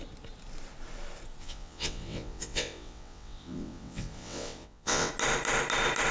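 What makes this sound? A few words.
metal parts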